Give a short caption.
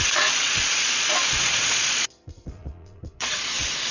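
Shrimp sizzling in butter in a hot skillet, a steady hiss with light clicks of metal tongs as they are turned.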